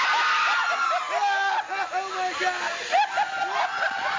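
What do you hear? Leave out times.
Ride passengers screaming and yelling during the drops of a free-fall drop-tower ride, several voices at once.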